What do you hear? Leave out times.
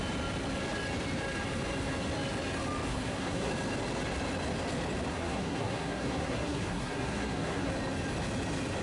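Freight cars of a long mixed freight train rolling past at speed. The steel wheels on the rail make a loud, steady rumble with faint high whining tones mixed in.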